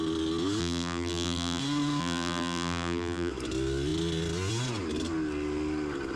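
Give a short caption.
Yamaha DT180's two-stroke single-cylinder engine being ridden on a dirt track. It revs up and down as the throttle opens and closes, its pitch climbing and falling away several times.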